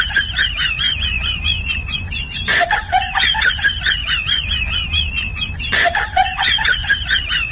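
Bird-like chirping and clucking calls, a fast warbling run of notes with sharp clicks. The same phrase starts over three times, about every three seconds, each time opening with a short loud burst, and it stops abruptly at the end.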